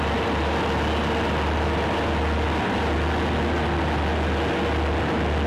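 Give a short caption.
Diesel engines of the self-propelled heavy-haul transporter carrying the space shuttle, running steadily at close range: a loud, constant hum with a rumble underneath.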